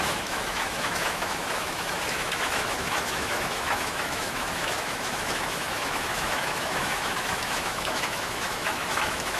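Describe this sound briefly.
Steady rain falling on a surface, an even hiss dotted with many sharp, close drop splashes.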